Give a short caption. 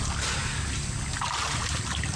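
Small river fishing boat under way.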